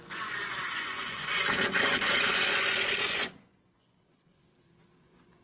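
Cordless drill driving a screw into a wooden board: the motor whirs, then runs louder as the screw bites into the wood, and stops suddenly about three and a half seconds in.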